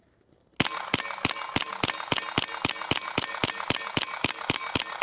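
Suppressed CZ Scorpion EVO 9mm carbine firing a rapid magazine dump: a steady string of evenly spaced shots, a little over three a second, starting about half a second in. Steel targets ring with each hit.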